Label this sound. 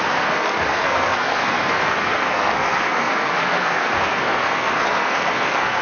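applause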